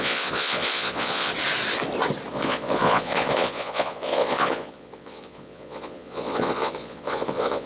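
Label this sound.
paper rubbing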